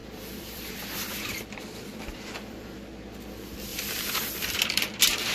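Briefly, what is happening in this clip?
Parchment paper and sublimation transfer paper crinkling and rustling as they are handled on a freshly pressed t-shirt, in two stretches.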